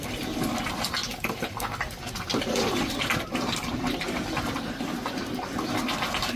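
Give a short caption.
Birds calling, low and wavering.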